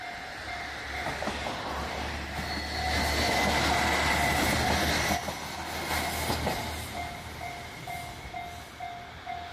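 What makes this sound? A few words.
train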